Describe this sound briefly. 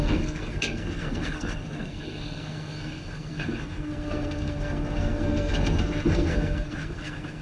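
Komatsu PC350 excavator running under working load from inside the cab: a steady diesel rumble with a hydraulic whine that swells and fades as the joysticks move the boom and bucket.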